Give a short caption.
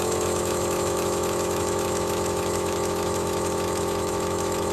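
Drive and running gear of a model Bavarian S 2/6 steam locomotive on a test run after repair, its driving wheels and rods spinning on a stand.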